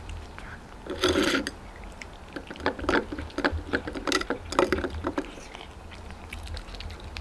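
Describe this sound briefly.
Two cats eating treats from a stainless steel bowl.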